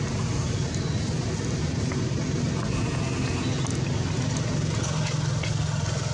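Steady low engine hum, a little louder about four and a half seconds in, with a few faint clicks.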